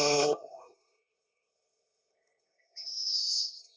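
Paper folder's warning buzzer sounding one steady note for just under a second as the start button on its control panel is pressed, followed by a short hiss near the end.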